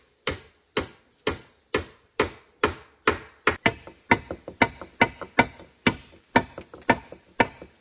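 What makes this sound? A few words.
wood striking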